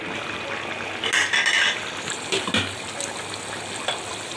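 Beef and potato curry boiling in a pan, a steady bubbling, while a spoon stirs it and clinks against the pan a few times, loudest about one and a half seconds in and again near three seconds in.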